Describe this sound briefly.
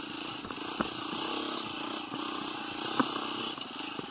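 125cc motorcycle engine running under way, its note rising and falling with the throttle. Scattered short clicks and knocks are heard over it.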